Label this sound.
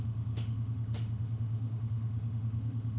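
hum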